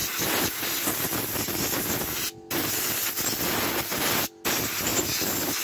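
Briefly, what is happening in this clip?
Compressed-air blow gun hissing as it blows dust out of the inside of a MIG welder, with a few brief breaks where the air stops.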